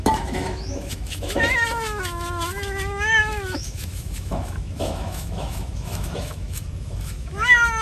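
Wet feral tabby cat yowling while being bathed: one long, wavering, drawn-out call about a second in, and a second one starting near the end.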